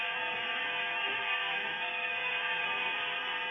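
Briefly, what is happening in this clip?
Steady electrical hum with a rough buzzing edge from an oxyhydrogen (HHO) torch rig running with its small flame lit, the generator drawing about 13 A. It holds one even level with no breaks.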